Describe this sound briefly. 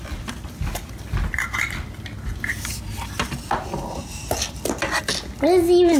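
Scattered light clicks and knocks of hands handling a small plastic-and-aluminium telescope and its mount.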